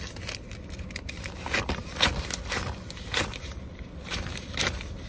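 Handling noise from a handheld camera: scattered clicks and rustles as it is shifted about, over the low steady rumble of the car.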